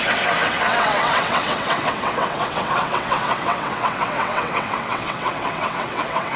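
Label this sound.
steam locomotive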